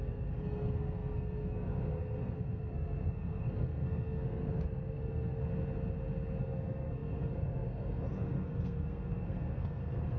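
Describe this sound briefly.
Pesa Dart ED161 electric multiple unit running, heard inside the passenger car: a steady low rumble of wheels and running gear, with the traction inverter and motor whine slowly rising in pitch as the train gathers speed. A fainter steady high-pitched tone sits above it.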